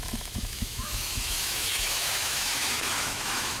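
Protective plastic film being peeled off a large privacy-filter sheet: a long, hissing peel that builds from about a second in and eases off near the end.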